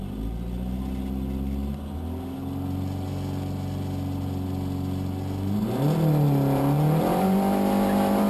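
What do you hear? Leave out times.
Renault Super 5 GT Turbo's turbocharged four-cylinder engine heard from inside the cabin, running steadily at low revs.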